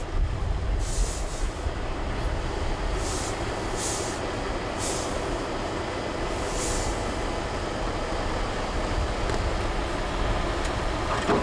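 An 8x8 off-road trial truck's diesel engine rumbling steadily as the truck crawls over rough, rutted ground. Short, sharp hisses of air cut in every second or so in the first half and once near the end.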